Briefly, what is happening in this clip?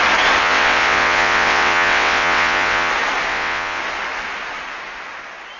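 Audience applauding, fading out gradually to silence.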